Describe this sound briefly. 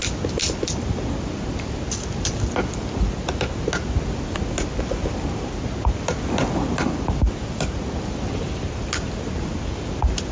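Eurasian three-toed woodpecker pecking at tree bark while feeding.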